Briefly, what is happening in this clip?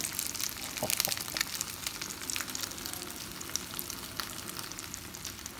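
Potato slices, ham and eggs frying in a pan, with a steady sizzle and fine crackling.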